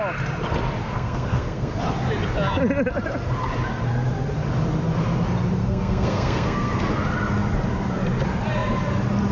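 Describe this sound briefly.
Dodgem car running around the rink, heard from the driver's seat.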